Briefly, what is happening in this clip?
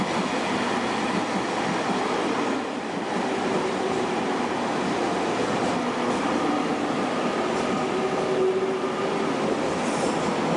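JR Kyushu 883 series electric limited-express train running through a curve past the platform: a steady rumble of wheels on rail, with thin squealing tones from the wheels at times.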